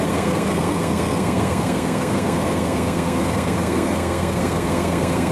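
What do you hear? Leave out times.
Cessna 150's Continental O-200 four-cylinder engine and propeller running steadily at full takeoff power, heard from inside the cabin through the takeoff roll and initial climb.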